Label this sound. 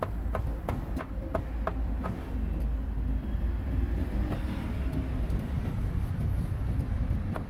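cleaver chopping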